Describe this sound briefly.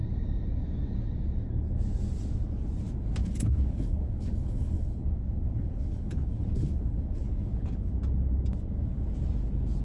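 Low, steady rumble of a car moving slowly, heard from inside the cabin, with stretches of faint hiss and a few scattered light clicks.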